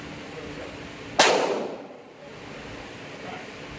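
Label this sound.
rifle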